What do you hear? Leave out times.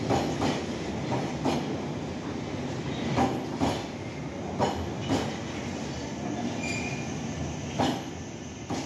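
London Underground 1972 Stock tube train running into the platform, a steady rumble broken by many irregular wheel clicks and knocks over the track.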